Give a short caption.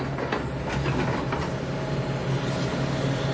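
KATO HD512 crawler excavator's diesel engine running steadily under work, heard from inside the cab. Scattered light knocks and rattles come through as the bucket works wet mud.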